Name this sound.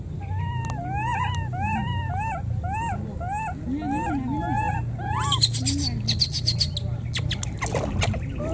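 monkey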